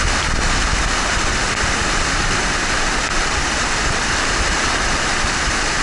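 Steady rushing of a whitewater river rapid and its standing wave, with a few faint sharp ticks.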